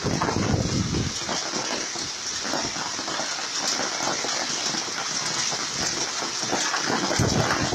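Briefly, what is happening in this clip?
Heavy rain mixed with hail pelting the ground and nearby surfaces: a dense, steady hiss full of small sharp impacts, with a few louder surges.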